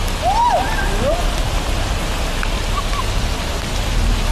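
Heavy rain pouring down on a flooded street, a steady hiss picked up by a smartphone microphone. A brief shout rises and falls about half a second in.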